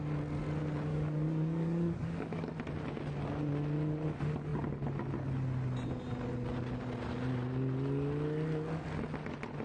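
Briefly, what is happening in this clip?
Supercar engine revving and pulling hard.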